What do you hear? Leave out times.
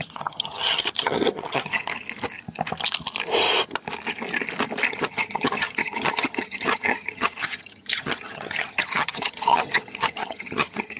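Close-miked wet chewing and slurping of spicy malatang with chewy Chinese glass noodles, full of small wet smacks and clicks, pausing briefly now and then.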